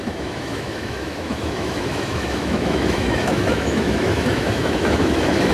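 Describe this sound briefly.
Freight train tank cars rolling past, their steel wheels running over the rails.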